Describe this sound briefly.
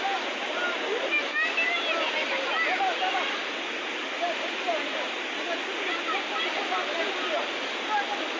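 Torrent of water rushing over a rocky mountain path, a steady noise throughout. Voices call over it.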